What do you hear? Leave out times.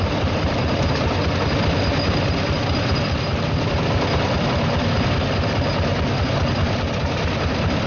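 Several single-cylinder two-stroke semi-diesel tractor engines, Lanz Bulldog types among them, running together at once, their overlapping exhaust beats making a steady, dense chugging.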